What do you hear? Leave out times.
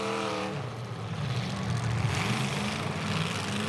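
Several demolition derby cars' engines revving hard at once, pitches rising and falling as the cars push and ram each other.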